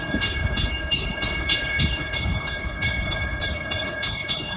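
Railroad grade-crossing bell ringing, about three strikes a second, as the crossing gate lifts after the train has passed; it stops near the end. The departing train's low rumble runs underneath.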